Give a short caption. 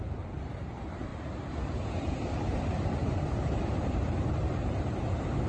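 Heavy ocean surf breaking on a beach.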